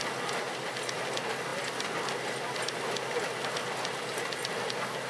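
Old stationary threshing machine running with a steady rattling whir, with scattered sharp ticks on top, as sheaves are fed into it.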